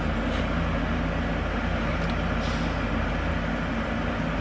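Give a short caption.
Steady noise inside a car cabin: a low hum from the running engine under an even hiss.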